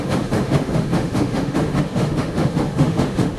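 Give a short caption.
Sierra Railway No. 3, a 4-6-0 ten-wheeler steam locomotive, working up a grade, heard from the cab: a fast, steady exhaust beat from the stack (stack talk) over the clatter of the running gear and rails.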